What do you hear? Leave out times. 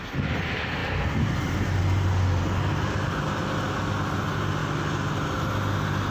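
Pump boat (motorised banca) engine running with a steady low hum.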